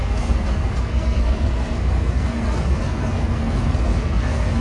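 Cabin noise inside a moving coach bus in heavy rain: a steady low engine and road rumble under an even hiss of rain and tyre spray.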